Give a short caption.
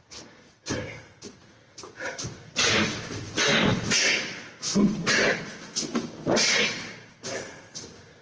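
A man breathing hard in irregular, heavy, breathy gasps: out of breath after a punching drill.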